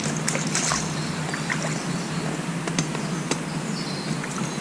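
Light clicks and rustles of a fishing rod and reel being handled while a perch is brought in, over a steady hiss of outdoor water ambience.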